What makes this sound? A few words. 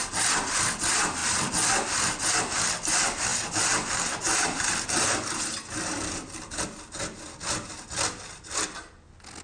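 handsaw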